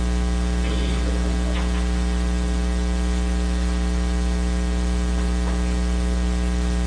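Steady electrical mains hum: a low, even buzz with a ladder of overtones, carried on the sound system's audio feed. A few faint, brief sounds rise above it now and then.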